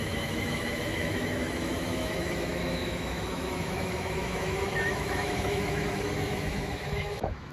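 London Northwestern Railway Class 350 Desiro electric multiple unit running past along the platform: wheels on rail with a steady rumble and a few steady whining tones from its traction equipment. The sound cuts off abruptly near the end.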